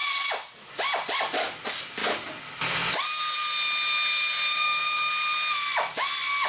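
Handheld cordless power driver spinning a fastener at the engine's alternator: a string of short trigger pulls, each whining up in pitch, then one steady run of about three seconds, then a few more short pulses.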